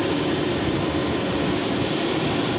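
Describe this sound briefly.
Airbus A320's jet engines at taxi idle: a steady rush with several thin, steady whining tones over it.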